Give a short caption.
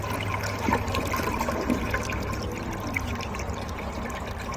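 American Standard Vent-Away toilet flushing: water swirls round the bowl and drains away down the trap, with a trickle from the rim as the bowl empties.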